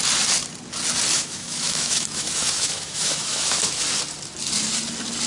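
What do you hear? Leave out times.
Footsteps crunching and shuffling through dry fallen leaves on the forest floor, in an uneven walking rhythm.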